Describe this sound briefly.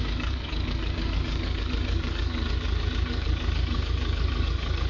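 Cummins 4BT four-cylinder turbo diesel in a Ford Ranger pickup running steadily with a diesel clatter as the truck pushes against a tree trunk.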